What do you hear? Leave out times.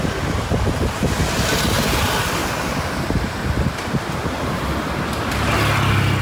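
Street traffic: two vehicles pass close by one after the other, each a swell of tyre and engine noise that builds and fades.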